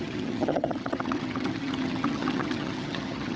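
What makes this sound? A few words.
rain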